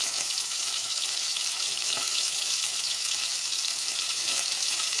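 Ground meat sizzling as it fries in a pot, stirred and scraped with a silicone spatula: a steady, high-pitched hiss.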